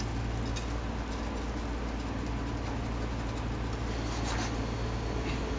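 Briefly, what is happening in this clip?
Steady low hum of a commercial kitchen. Over it, a metal fish slice lightly scrapes and taps against a non-stick frying pan as a pancake cooks.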